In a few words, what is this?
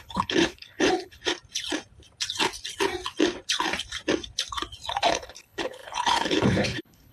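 ice chewing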